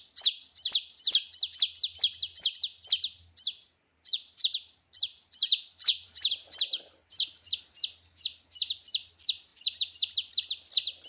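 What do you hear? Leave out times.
Junglefowl chick peeping loudly and rapidly.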